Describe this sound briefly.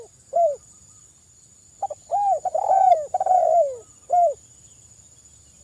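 Spotted dove (tekukur) cooing.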